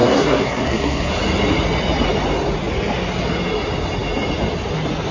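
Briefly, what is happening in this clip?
Passenger train passing over the level crossing at close range, its wheels rumbling and clattering over the rails.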